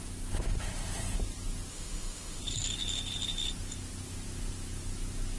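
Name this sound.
clicks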